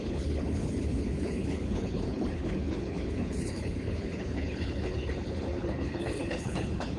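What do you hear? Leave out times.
Double-stack intermodal freight train's well cars rolling past: a steady low rumble of steel wheels on rail.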